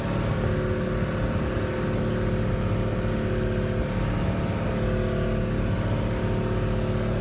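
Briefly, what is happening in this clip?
Outrigger boat's engine running steadily at speed, with the rush of wind and water past the hull.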